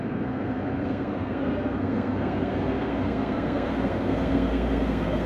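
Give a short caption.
Mexico City Metro train pulling into an underground station, its rumble swelling as it comes alongside. Several whining tones fall in pitch as it brakes and slows.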